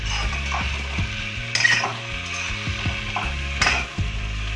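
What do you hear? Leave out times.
Chopped spiny gourd (kakoda) sizzling as it fries with spices in a kadhai.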